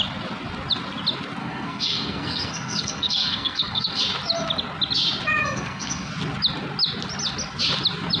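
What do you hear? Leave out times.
A brood of baby chicks peeping.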